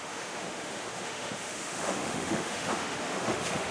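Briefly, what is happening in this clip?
Wind buffeting the microphone over choppy water, with waves splashing and rushing.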